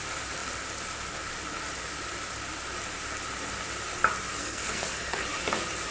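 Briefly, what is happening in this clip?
Chopped tomatoes and shallots sautéing in hot oil in an aluminium pressure cooker.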